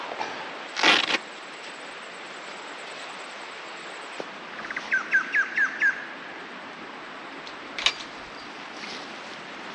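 A bird gives a quick run of about six short chirps midway, over a steady outdoor hiss. Around it, the vehicle awning being set up makes a brief loud rustle about half a second in and a single sharp click about seven and a half seconds in.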